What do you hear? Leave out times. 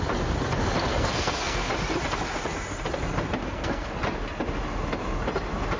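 Railroad cars rolling past close by on a trestle, wheels clicking over the rail joints.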